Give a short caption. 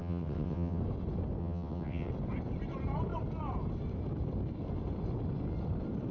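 Jet noise from a formation of T-50 jets, each driven by a single turbofan, flying an aerobatic display.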